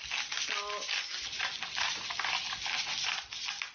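Hand-twisted salt grinder and then pepper grinder grinding, a fast, uneven run of small dry clicks.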